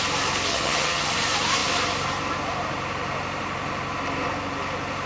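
Diesel engine of a JCB 3DX backhoe loader running steadily as the machine creeps down a ramp, a little louder and noisier in the first two seconds.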